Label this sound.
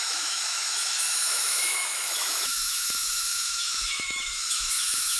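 insects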